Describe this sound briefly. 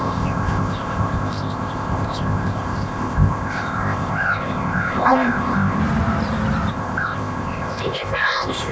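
Birds calling outdoors in a steady background hush.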